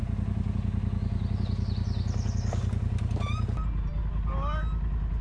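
Polaris RZR side-by-side's turbocharged twin-cylinder engine running steadily at low revs while crawling over rocks. About three and a half seconds in its sound turns deeper and closer, with brief voice sounds over it.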